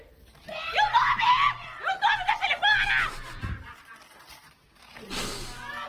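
High-pitched laughing and squealing in several short bursts over about three seconds, then a breathy burst near the end.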